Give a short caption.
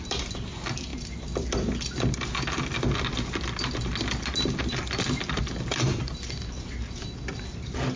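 Scattered small clicks, taps and light metallic rattles of parts and tools being handled while the side board of a Triton ATM's receipt printer is taken off.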